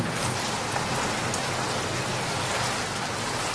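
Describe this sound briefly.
Steady rain falling, an even hiss of drops that swells and eases slightly in loudness.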